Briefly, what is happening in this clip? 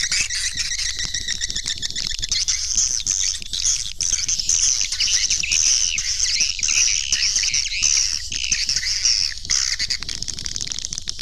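Swiftlet caller track: dense, continuous, high-pitched twittering of many overlapping swiftlet calls. It is a lure sound played to draw swiftlets into a nesting house.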